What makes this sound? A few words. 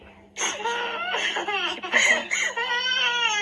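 child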